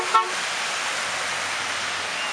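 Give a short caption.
A car horn gives two short toots in quick succession, over the steady noise of cars rolling slowly past on the street.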